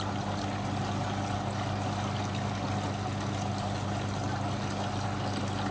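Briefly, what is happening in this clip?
Beko WMB81341LS washing machine filling: water running steadily into the machine over a steady low hum. With its pressure hose disconnected the machine reads as empty and keeps taking in water.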